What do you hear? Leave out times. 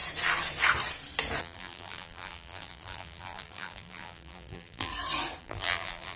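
Slotted metal spatula scraping and stirring a thick gravy paste in a metal kadhai.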